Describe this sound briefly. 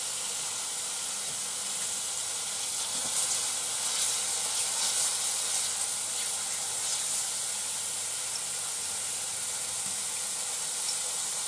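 Chicken pieces frying in oil in a frying pan.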